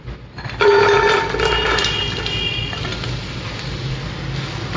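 Sweet corn kernels poured into a hot frying pan: a sudden clatter about a second in, with the pan ringing briefly, fading into a steady hiss as the kernels sit in the hot pan.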